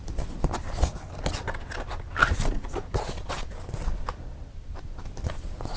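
A small stack of stiff printed cards being handled and shuffled: quiet rustling with scattered light taps and clicks of card against card.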